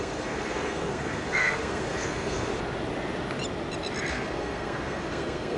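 Crows cawing a few times, the loudest call about one and a half seconds in, over a steady wash of wind and sea surf. A quick run of high chirps comes about halfway.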